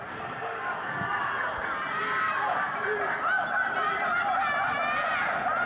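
Many distant voices shouting and calling out at once from across a neighbourhood, overlapping protest shouts that grow a little louder about one and a half seconds in.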